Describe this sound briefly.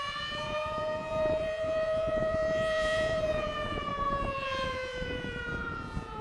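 Model 5B outdoor warning siren sounding a wail for its weekly test.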